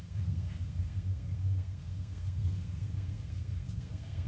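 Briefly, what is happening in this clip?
A loud, steady low rumble or hum runs constantly in the background.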